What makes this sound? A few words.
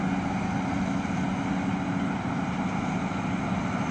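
forage harvester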